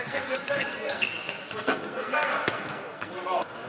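Futsal ball being kicked and dribbled on a wooden sports-hall floor, a string of short knocks, mixed with short high squeals of players' shoes.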